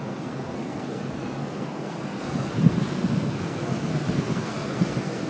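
Steady rush of strong storm wind, with wind buffeting the microphone.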